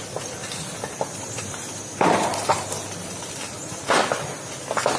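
A burning clump of live bamboo, its stalks bursting with sharp bangs: two loud ones about two and four seconds in, with smaller pops between and near the end. Steam and air trapped in the sealed hollow sections of the heated stalks split them open.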